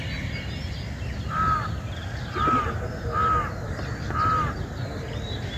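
A crow cawing four times, spread over about three seconds, over a steady low background rumble.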